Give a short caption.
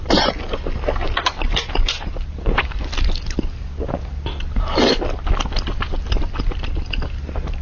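Close-miked chewing and biting of wontons in chili oil.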